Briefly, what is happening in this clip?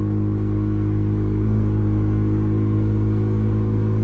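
Ford F-150's 2.7L twin-turbo EcoBoost V6 running through a Roush single side-exit exhaust with a straight-through muffler, heard at the tips while driving: a steady exhaust note at an even engine speed.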